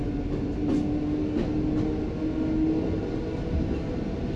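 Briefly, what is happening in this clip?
Inside an ER2R electric multiple unit under way: a steady rumble of wheels on rail with scattered clicks over the joints. Over it runs a motor whine that slowly rises in pitch as the train gathers speed.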